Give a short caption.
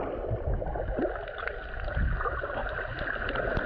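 Muffled underwater sound picked up by a camera held below the surface in shallow water: low churning and gurgling of water with a steady droning hum and a few small clicks.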